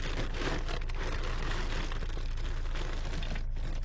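Dense crinkling and crackling rustle of camping gear or a plastic bag being handled and packed, stopping abruptly near the end.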